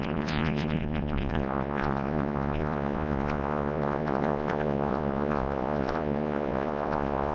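Heavy rainstorm with gusting wind buffeting the microphone, and raindrops striking the camera and gear in many small ticks. It cuts off suddenly near the end.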